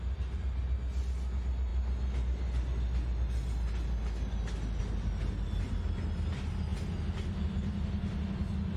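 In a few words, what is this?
diesel locomotive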